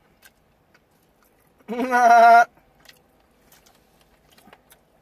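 A man's voice making one short held note, like a hum or sung 'mmm', about two seconds in, with faint clicks of chewing around it.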